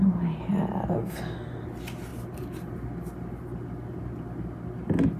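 Mostly quiet room: a faint murmured voice about half a second in, then a single short knock near the end.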